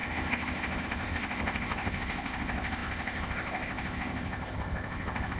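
A boat's inboard engine running steadily, a low drone heard from on board, over a constant hiss.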